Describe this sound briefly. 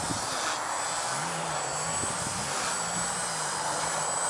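Walkera V120D02S mini electric RC helicopter in flight: a thin, high, steady motor whine, with a lower rotor hum that rises and falls as it manoeuvres.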